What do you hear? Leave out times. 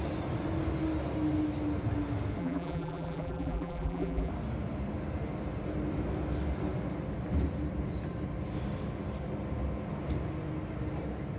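Inside a Hong Kong MTR M-Train car on the move: a steady rumble of wheels on rail with a faint motor tone that rises and falls slightly in pitch a few times.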